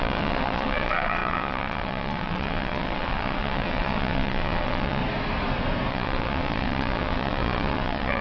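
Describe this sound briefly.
High-pitched, laughter-like calls from deep in the woods, in three short bursts, which could be foxes or coyotes. They sound over a steady hiss.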